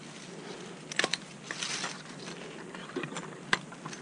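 Handling noise of a cordless drill and climbing gear in a tree: scattered clicks and knocks, with a brief rustle about one and a half seconds in. The drill motor is not running.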